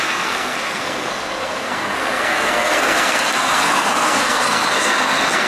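Road traffic noise: a vehicle passing, its sound swelling about two and a half to three and a half seconds in and then fading.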